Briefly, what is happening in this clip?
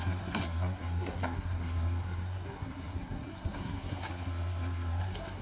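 JCB 3DX backhoe loader's diesel engine running under hydraulic load as the backhoe digs and swings.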